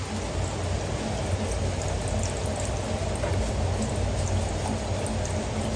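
Water dripping and splashing as a baby monkey's wet fur is rubbed and washed by hand, over a steady low background hum.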